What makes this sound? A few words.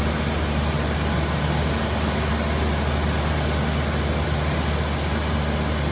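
airplane engine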